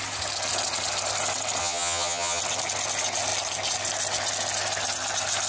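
Paneer cubes in a yogurt gravy sizzling and bubbling in a non-stick frying pan: a steady crackling hiss of fine pops, with a low steady hum underneath.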